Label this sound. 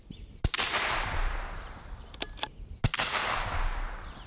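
rifle shot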